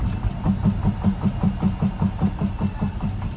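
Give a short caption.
Hotpoint WMFUG 942 front-loading washing machine starting its drum on a Cotton Standard 60 wash: the motor runs with a fast, even pulsing over a steady hum.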